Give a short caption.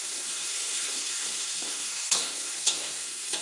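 Chinese kale stems and sliced pork sizzling steadily in an oiled wok, with a spatula scraping and knocking against the wok at irregular intervals as they are stir-fried.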